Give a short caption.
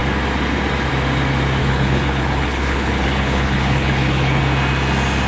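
Steady low drone of a heavy diesel engine running at low revs: a new Scania-chassis Marcopolo G7 1800 DD double-decker coach creeping along as it maneuvers.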